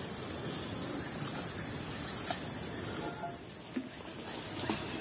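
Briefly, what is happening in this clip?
Insects droning in a steady, high, even buzz.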